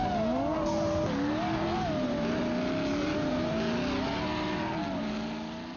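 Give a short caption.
Two drift cars' engines revving up and down, with tires skidding as they slide in tandem.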